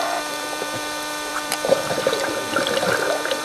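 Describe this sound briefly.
Scuba diver's regulator breathing, heard underwater over a steady hum.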